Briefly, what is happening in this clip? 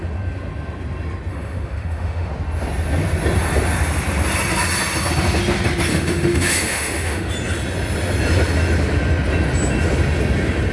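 Freight cars of a CSX mixed freight rolling past close by: a steady rumble and clatter of steel wheels on rail, with faint wheel squeal on the curve.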